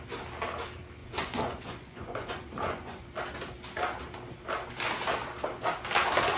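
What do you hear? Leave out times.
Potato chips being crunched and chewed, many small crisp cracks.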